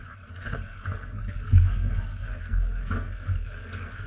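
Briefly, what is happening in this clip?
Wind buffeting the microphone over open water, an uneven low rumble that rises and falls in gusts.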